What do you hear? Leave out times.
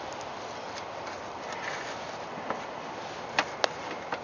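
Wet sticks being pushed into the fuel opening of a StoveTec rocket stove.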